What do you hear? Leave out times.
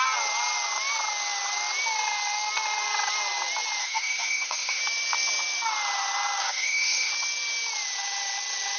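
Electric angle grinder with a sanding disc running against a brass boat propeller blade: a steady high whine that shifts slightly in pitch now and then, over the hiss of abrasive on metal.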